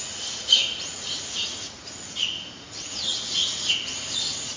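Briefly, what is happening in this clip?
Infant macaque crying, begging to nurse.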